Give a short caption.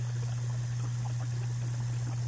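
Metal lathe running steadily while turning a steel part: a loud, steady hum with a high hiss.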